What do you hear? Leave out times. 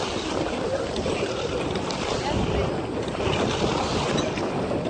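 Wind rushing over the phone's microphone and skis sliding over packed snow while skiing, with people's voices in the background.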